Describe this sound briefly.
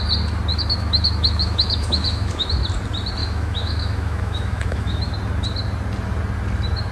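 Newborn chicks peeping faintly in short, high cheeps.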